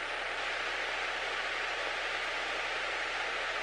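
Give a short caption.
Steady, loud hiss of static on the aircraft's radio and intercom audio, with a thin steady tone running under it. This is the radio hissing the pilots are chasing, which they suspect may come from a jack.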